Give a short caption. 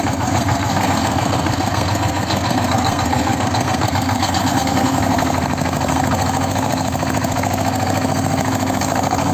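Kirloskar MegaT 15 power tiller's single-cylinder diesel engine running steadily while its rotary tines till the soil.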